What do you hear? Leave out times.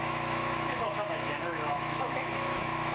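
A motor running steadily with a constant hum.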